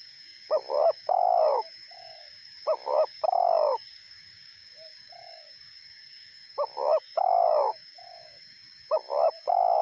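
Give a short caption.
Spotted dove cooing.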